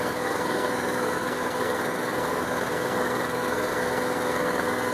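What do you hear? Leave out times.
Troy-Bilt CSV 060 chipper shredder vacuum's small single-cylinder engine running steadily after being started.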